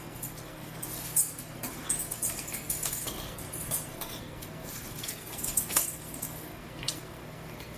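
Close-up mouth sounds of eating: chewing and lip-smacking in a string of short, wet clicks, with light clicks of a fork against a bowl, over a steady low hum.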